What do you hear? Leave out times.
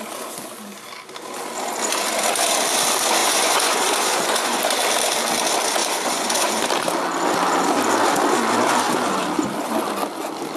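A small motorised toy vehicle whirring and rattling as it rolls across a hard tile floor, heard from on board.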